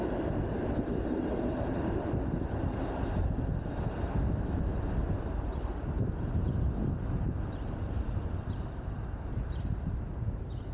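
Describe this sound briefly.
TTC Flexity Outlook streetcar running on the rails right alongside.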